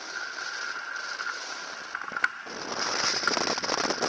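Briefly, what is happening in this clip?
Wind rushing over a camera mounted on a flying hang glider, swelling and easing in waves, with scattered clicks and rattles from the mount and a faint steady high tone underneath.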